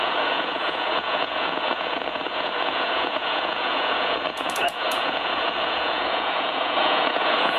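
Steady hiss of open-squelch receiver static from a CRT SS9900 CB transceiver through its external speaker, with no station coming back on the frequency. A few light clicks come about four seconds in as the radio's knob is turned.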